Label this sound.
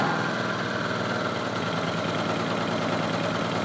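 generator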